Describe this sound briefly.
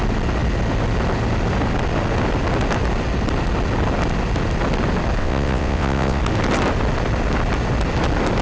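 Steady rush of wind on the microphone of a camera riding on a moving motorcycle, with engine and road noise beneath it and short buffets here and there.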